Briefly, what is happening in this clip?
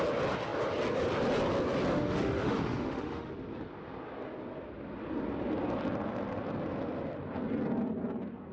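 F-35 Lightning II jet fighter flying past.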